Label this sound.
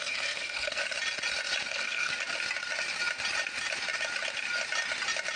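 coin changer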